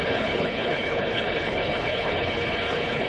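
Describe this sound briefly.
Manx Electric Railway Vestibuled Saloon No.6 tramcar running along the line, heard from inside the saloon: the rumble and clatter of the wheels on the rails under a steady whine from the motors and gears.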